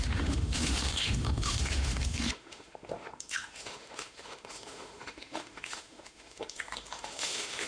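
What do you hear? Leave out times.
Close-miked crunching and chewing of crispy fried chicken, crackly bite after bite. A louder middle stretch has a low hum under the crunches.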